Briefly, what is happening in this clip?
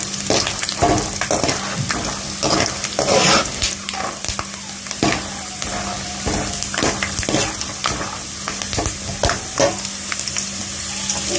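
Peanuts sizzling in hot oil in a metal kadai as they are stirred with a wire-mesh skimmer, with frequent scrapes and clinks of the skimmer against the pan over a steady frying hiss.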